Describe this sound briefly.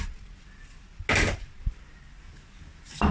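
Log splitter's motor running with a steady hum as a log is forced onto the four-way wedge.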